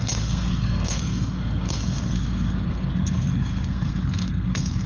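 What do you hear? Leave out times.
Small hatchet chopping thin dry brushwood.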